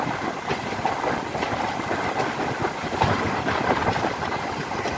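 Passenger train running along the track, heard from a coach window: a steady rush of wheel and wind noise with a few sharp knocks from the wheels.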